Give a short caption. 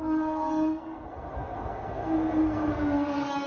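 Indian Railways WAP-4 electric locomotive sounding its horn in two long blasts as it passes.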